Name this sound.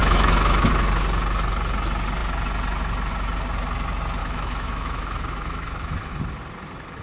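truck engine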